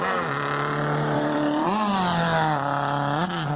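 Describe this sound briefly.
Historic rally cars' petrol engines revving hard along a tarmac stage, the pitch climbing through each gear and dropping on the shifts and on lifting off for the bends; several car passes cut together.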